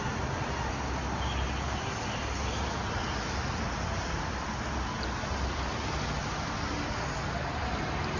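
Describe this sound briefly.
Steady road traffic noise from the street, a continuous wash with a low rumble.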